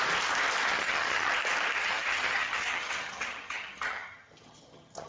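Audience applauding, dying away about four seconds in, with a few scattered claps after.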